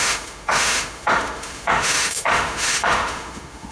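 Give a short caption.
Bundle of dry coconut-leaf midribs (ekel sticks) rustling and clicking against one another while coir twine is wound and pulled tight around them by hand.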